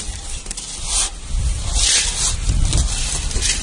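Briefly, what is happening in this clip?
Metal scoop scraping through granular salt in a metal pan and pouring it out, with the woven plastic sack rustling as it is handled: a run of short, irregular scrapes and rushes of grains.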